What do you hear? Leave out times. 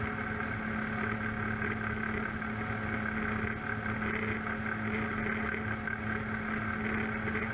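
Engine and propeller of an Avian Adventurer homebuilt light aircraft running steadily in flight, heard through a camera mounted on the outside of the airframe: a constant drone with a low hum and a higher whine over a rush of noise.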